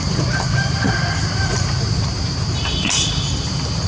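A rooster crowing faintly once, over a steady high drone of insects, with a single short sharp sound about three seconds in.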